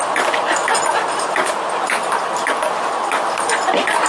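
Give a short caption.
Ping-pong ball bouncing on a table-tennis table.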